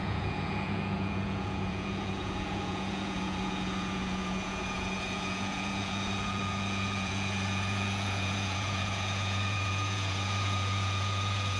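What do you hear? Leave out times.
John Deere tractor running steadily under load, driving a rear-mounted 617 disc mower through a heavy stand of sorghum, with a steady high whine over the engine.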